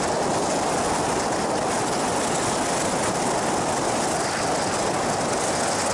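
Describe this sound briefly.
Ultralight flying boat's engine and propeller running steadily in level flight, mixed with wind rushing past, as one loud, unbroken noise.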